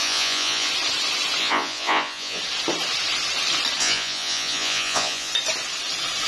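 Vegetables frying in hot oil and spice paste in a pan, a steady sizzle, with a spatula knocking and scraping against the pan about seven times as they are stirred.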